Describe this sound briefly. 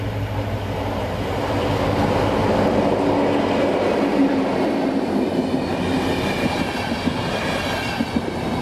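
Diesel-hauled passenger train approaching and passing close by.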